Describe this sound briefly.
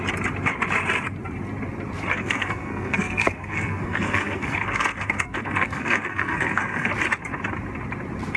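A car idling, heard from inside the cabin as a steady low hum, with irregular rustling and clicking as things are handled in the seat.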